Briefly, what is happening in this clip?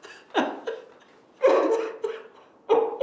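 A woman crying: several short sobbing bursts.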